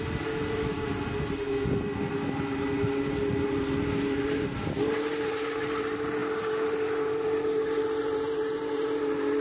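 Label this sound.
steam whistle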